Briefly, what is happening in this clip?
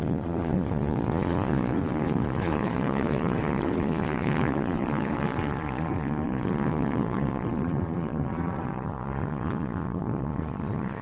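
Single-seat propeller plane's AeroVee engine running at full power through the takeoff run and climb.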